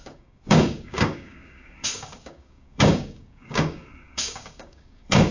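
Chiropractic treatment table thudding under quick hand thrusts on the lower back and SI joints during a spinal adjustment. There are about eight sharp thuds, a heavy one followed by one or two lighter ones, repeated three times.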